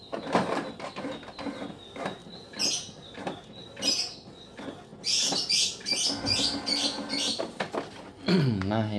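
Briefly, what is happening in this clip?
Canon MP198 inkjet printer running a nozzle check print: a quiet steady motor hum.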